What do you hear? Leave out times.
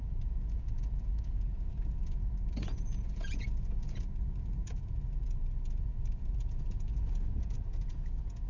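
Steady low rumble of a car driving over a snow-covered road, heard from inside the cabin.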